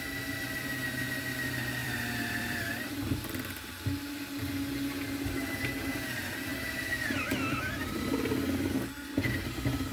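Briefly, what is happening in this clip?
Ryobi 12-volt cordless drill running steadily as its bit bores through the plastic top trim of a chest freezer.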